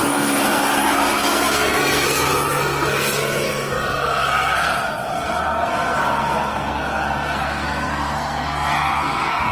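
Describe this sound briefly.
Jakadofsky 5000 gas turbine and tandem rotors of a large RC Chinook model helicopter in flight: a steady high turbine whine over the beat of the rotors. It is loudest as the model passes close, with the sound sweeping in pitch.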